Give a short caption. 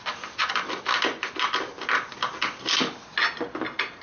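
Small metal hardware handled and turned by hand as a Torx screw is started into a plastic bracket.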